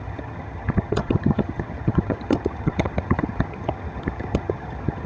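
Computer keyboard typing: irregular key clicks, in a quick run starting about half a second in and a few single keystrokes near the end.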